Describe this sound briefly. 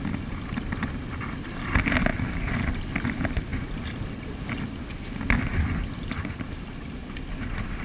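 Kayak paddling on a moving river: steady water noise along the hull, with now and then a louder splash of a paddle stroke.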